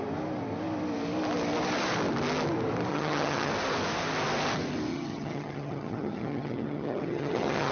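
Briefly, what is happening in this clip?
Methanol-fuelled sprint car engines running as the cars circle the dirt oval.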